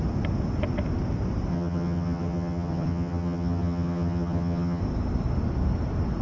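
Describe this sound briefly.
Steady low rumbling outdoor background noise.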